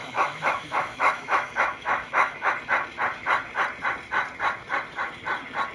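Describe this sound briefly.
Model locomotive sound decoder chuffing.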